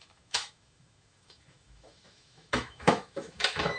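Sharp clicks and knocks of small craft materials and tools being handled and set down on a work table: one knock about half a second in, then a quick run of four or five near the end.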